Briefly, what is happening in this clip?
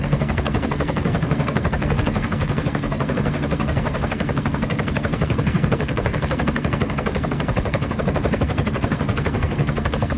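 Steady mechanical running sound with a low hum and rapid pulsing that holds constant.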